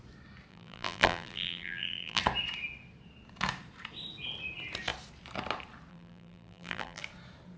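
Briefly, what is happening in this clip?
A fork pricking raw chicken leg quarters on a wooden cutting board, making a series of sharp clicks and taps. Birds chirp in short repeated phrases in the background.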